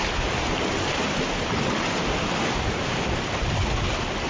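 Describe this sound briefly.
Sea surf washing and surging among concrete tetrapod blocks, with wind gusting on the microphone.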